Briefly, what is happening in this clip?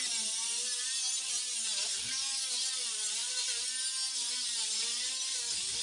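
Angle grinder cutting a window opening in the shed wall, its motor pitch wavering as the disc bites.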